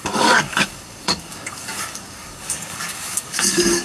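Metal ladle stirring thick maize-flour dough (dhido) in a metal pot: soft scraping with a few clinks of the ladle on the pot, the sharpest about a second in.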